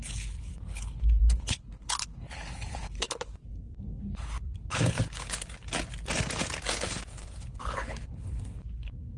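Paper food wrapper and cardboard takeaway box being handled and unwrapped, rustling and crinkling in several short bursts, with a few sharp crackles.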